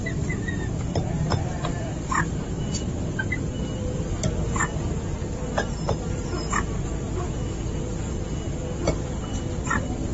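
Scattered light taps and clicks of hybrid green pheasant x kampung chicken beaks pecking feed from a plastic dish and the ground, a dozen or so irregular strikes over a faint steady background.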